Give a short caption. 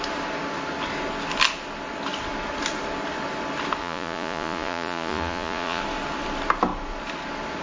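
Hands tearing and tossing iceberg lettuce leaves in a stainless steel bowl, with scattered light clicks and knocks, over a steady hum.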